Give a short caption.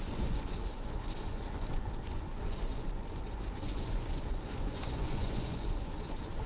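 Steady rushing noise inside a car driving through rain and wind, with a deep rumble of road and wind buffeting and rain hitting the windshield.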